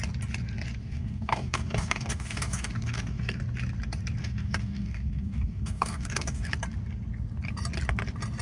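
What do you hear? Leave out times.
Raccoons eating dry cat food, crunching and chewing, with frequent small clicks and clinks as their paws and muzzles knock the stainless steel bowl. A steady low hum runs underneath.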